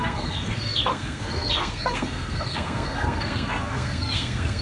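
Chickens calling: a run of short, high peeps that fall in pitch, about two a second, over a low steady hum.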